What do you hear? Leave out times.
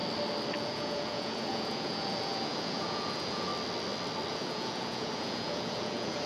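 Steady rushing roar of stream water picked up with the camera submerged in a clear mountain stream, with a thin, steady high whine running through it.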